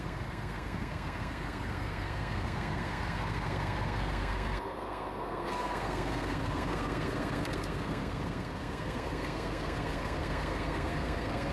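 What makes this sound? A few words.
truck engine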